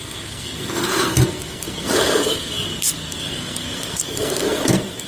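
Handling of a mild steel slide storage cabinet: short scraping and sliding noises, with a sharp metal knock about a second in and another near the end.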